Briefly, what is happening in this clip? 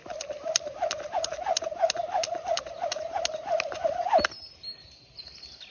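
A thin jump rope whirring through the air and slapping the pavement in a quick, even rhythm as a child skips. It comes in several bouts with short breaks between them.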